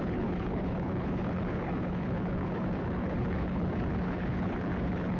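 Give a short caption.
Loud, overdriven rush of an RC trainer airplane's motor and airflow picked up by a camera on board.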